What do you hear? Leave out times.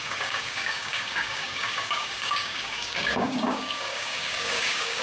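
Chopped onions sizzling in hot oil with garlic as they are tipped into a non-stick pot and stirred with a wooden spoon, with light knocks of spoon on pot.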